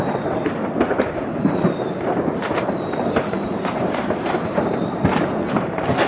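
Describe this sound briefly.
Fireworks going off: dense crackling with many sharp pops and bangs.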